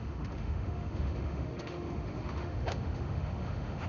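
Steady low rumble of outdoor background noise, with a few faint clicks around the middle.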